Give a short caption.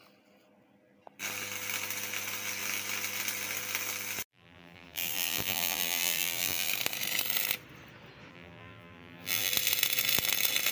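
Stick (arc) welding on steel plate.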